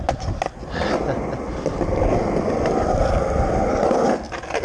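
Skateboard wheels rolling on skatepark concrete through a nose manual, a steady rumble. There are two sharp clacks just after the start and a louder clack of the board near the end.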